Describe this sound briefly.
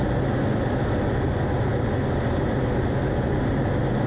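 Engine and propeller of a JMB VL3 light aircraft running steadily on final approach and into the landing roll, a loud drone with a low hum.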